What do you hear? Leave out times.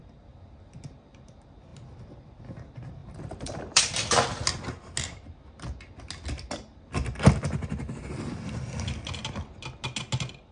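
Small die-cast toy cars rolling and clattering over a hard floor.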